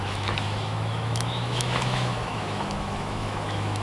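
Small twig fire burning in a metal rocket stove under a teapot, with a few sharp crackles, over a steady low hum.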